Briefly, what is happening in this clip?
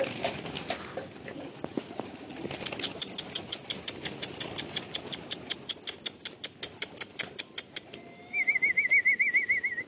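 Domestic pigeons cooing, low and wavering.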